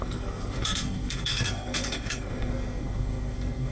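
Light metallic clicks and scrapes of multimeter test-probe tips being set against the terminals of a dishwasher heating element, several close together between about a half and two seconds in.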